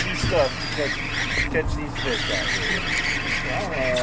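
Baitcasting reel being cranked as a hooked snapper is reeled in, with a steady rippling whir, and faint voices in the background.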